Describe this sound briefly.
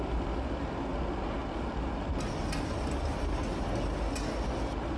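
Steady low rumble of background machinery noise.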